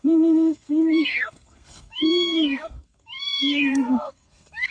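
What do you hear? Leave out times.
Young kitten meowing over and over in distress while caught in a spring-wire trap.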